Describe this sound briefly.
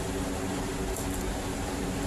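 Steady low hum and hiss of room noise, with a few faint light ticks, about three, from hands working a steel crochet hook through cotton thread.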